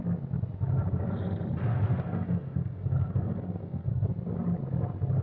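A loud, steady low rumble of weight-room background noise.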